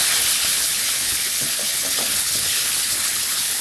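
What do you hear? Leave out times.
Whole red snapper frying in hot cooking oil in a non-stick pan, a steady sizzle.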